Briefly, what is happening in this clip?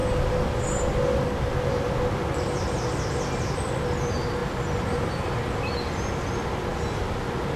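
Steady outdoor background noise: a constant low rumble with a faint steady hum running through it, and a few faint high chirps.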